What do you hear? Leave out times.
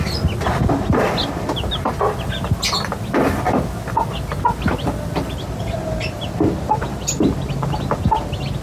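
Mother hen clucking while her young chicks peep, the birds pecking at grain on a concrete floor, with scattered short sharp taps.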